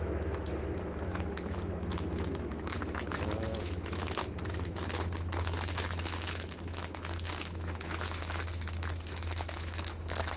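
Plastic food pouch crinkling and crackling as it is torn open with the teeth and then handled, over a steady low hum.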